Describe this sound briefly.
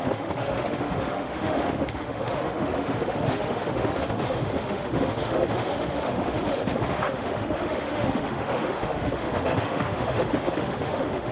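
Wind buffeting the microphone of a camera riding along with a cyclist, a steady loud rush of noise with no break.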